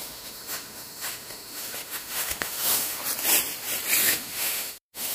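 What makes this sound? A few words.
rustling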